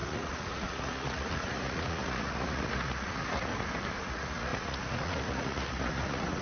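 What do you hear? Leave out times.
Steady wind and road noise from a moving motorcycle, heard from the rider's seat.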